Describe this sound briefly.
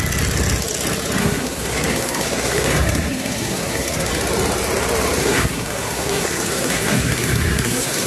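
A Boeing Stearman biplane's radial engine and propeller running steadily in flight, heard from the open cockpit with wind buffeting the microphone.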